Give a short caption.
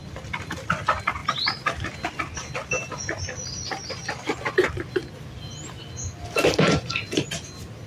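Small birds chirping faintly in the background.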